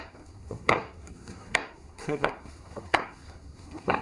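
Hardwood blocks set down one at a time on end onto a wooden workbench, each landing with a sharp wooden knock about once a second, with a quick double knock midway.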